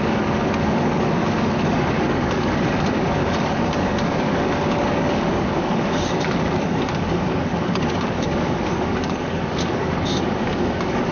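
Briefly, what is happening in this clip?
Steady road noise heard from inside a moving vehicle on a wet highway: low engine hum under a constant hiss of tyres on wet pavement.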